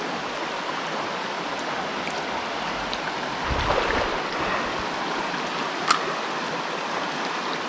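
Small mountain stream running over stones, a steady rush of water. A brief low rumble about halfway through and a single sharp click about two-thirds of the way in.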